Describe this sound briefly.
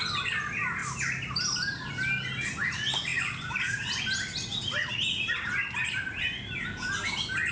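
Many caged white-rumped shamas (murai batu) singing against one another at once, a dense unbroken tangle of rapid whistles, squawks and chattering phrases. A steady low hum runs underneath.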